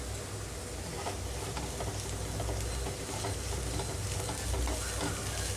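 Cabbage and carrot pieces frying in a nonstick pan with a light sizzle. A wooden spatula stirs and scrapes them, with scattered soft clicks that come more often in the second half.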